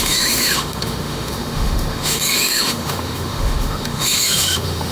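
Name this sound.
fishing reel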